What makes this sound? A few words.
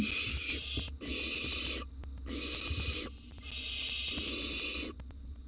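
barn owl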